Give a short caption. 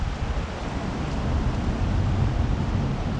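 Wind buffeting the microphone: a low rumbling rush that swells and eases in gusts.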